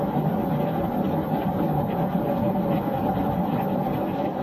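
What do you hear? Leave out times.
Steady rain falling on a wooden deck, an even dense patter with scattered single drops ticking through it.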